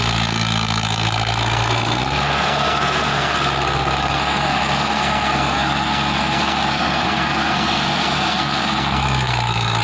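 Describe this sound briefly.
Mahindra Arjun 555 DI tractor's four-cylinder diesel engine running steadily as it pulls a tined cultivator through the field.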